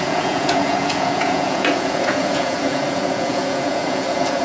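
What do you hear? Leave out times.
Metal tongs clicking against a metal grill grate as onions roasting on it are turned.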